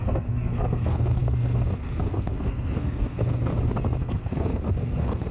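Steady engine hum and road noise inside a moving vehicle, with scattered small knocks and rattles.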